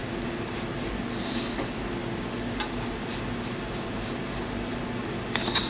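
Wooden graphite pencil sketching lightly on paper: a run of short, faint scratching strokes, with a couple of sharper scratches near the end.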